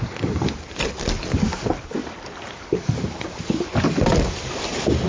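Handling noises as a small ballan wrasse is lifted out of a landing net by hand: irregular knocks, rubs and rustles of the net and fish, the loudest about four seconds in.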